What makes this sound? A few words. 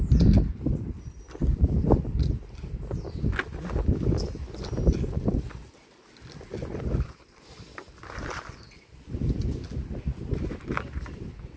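gunshot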